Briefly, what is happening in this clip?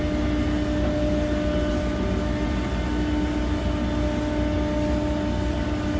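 Steady drone of running machinery.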